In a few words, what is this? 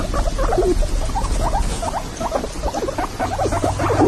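guinea pig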